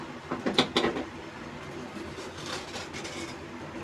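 Steel spoon scraping and scooping pulp out of the hard shell of a halved bael (wood apple): a cluster of clicks and scrapes about a second in, then fainter scraping.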